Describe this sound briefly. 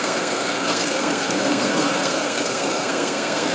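Kitchen tap running steadily into a sink while fresh-laid eggs are rinsed under it.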